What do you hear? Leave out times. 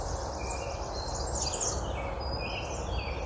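Dawn chorus of many songbirds singing at once, dense overlapping chirps and trills with a few louder flurries, over a steady low background rumble.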